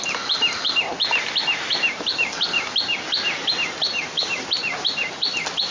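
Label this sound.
bird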